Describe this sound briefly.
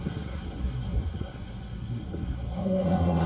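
A vehicle engine running steadily.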